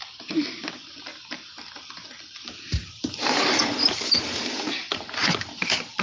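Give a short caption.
Handling noises from a plastic upright vacuum cleaner with its motor off: scattered light clicks and knocks.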